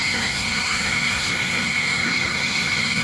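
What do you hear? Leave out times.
Laguna 14-inch bandsaw running and rip-cutting a small round log lengthwise, a steady blade-through-wood cutting noise with a high whine over the motor. The cut runs smoothly and cleanly, with no screaming from the blade.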